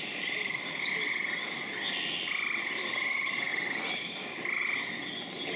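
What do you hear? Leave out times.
Frog chorus in a spring marsh.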